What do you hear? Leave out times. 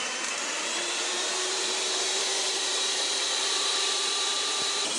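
Electric hand mixer whisking egg whites in a stainless steel bowl, beating them to stiff peaks.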